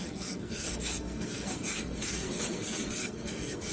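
Stack of Topps 206 trading cards being flipped through by hand, the card stock sliding and rubbing against itself in a run of soft swishes, about three a second.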